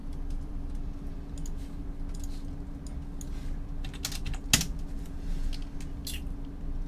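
Typing on a computer keyboard: scattered key clicks, with a few louder strikes past the middle, over a steady low hum.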